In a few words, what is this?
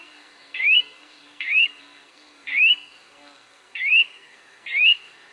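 nuthatch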